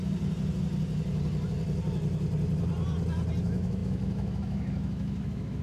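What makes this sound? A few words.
car horn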